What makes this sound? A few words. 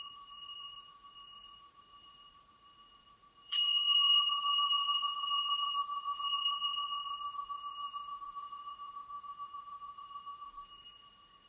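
bell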